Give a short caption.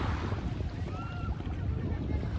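Wind rumbling on the microphone over shallow seawater lapping and splashing around legs wading through it.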